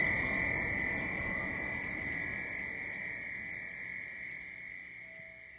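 Chimes ringing: a high shimmering chord struck at the start, with small tinkling notes above it, dying away over about six seconds.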